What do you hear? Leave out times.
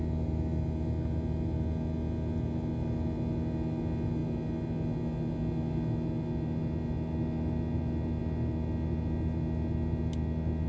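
Airliner engines and airflow droning steadily inside the passenger cabin in flight: a constant low hum with several steady tones under an even rush of air noise.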